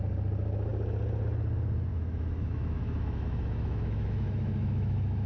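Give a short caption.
Harley-Davidson Milwaukee-Eight V-twin motorcycle engine running under way, loud and fairly steady with small rises and falls in engine speed, over a constant haze of wind and road noise.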